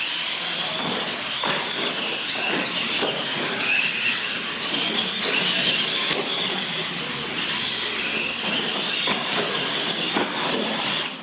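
Electric RC monster trucks racing on a concrete floor: a high motor whine that wavers with the throttle over tyre noise, with scattered knocks as the trucks hit the launch ramps and land. It starts suddenly at the launch and fades out near the end.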